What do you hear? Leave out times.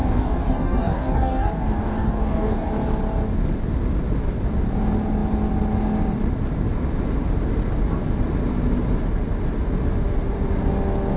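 A sports car driving fast on a motorway, heard from inside the cabin: steady tyre and wind noise under a droning engine hum.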